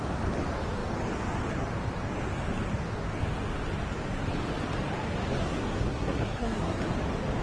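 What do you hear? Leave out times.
Ocean surf washing onto the beach.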